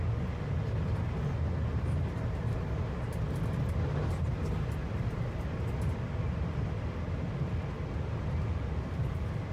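Steady low rumble of a TEMU2000 Puyuma tilting electric multiple unit running at speed, heard inside the passenger car.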